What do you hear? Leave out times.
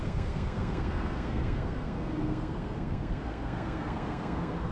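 Street traffic.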